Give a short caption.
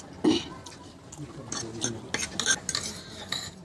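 Two metal forks clinking and scraping against a plate while chow mein noodles are picked up and eaten.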